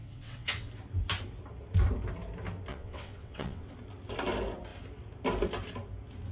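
Scattered knocks, clicks and thumps of food packs being put into a small mini-fridge and the fridge handled, the loudest a low thump about one and a half seconds in.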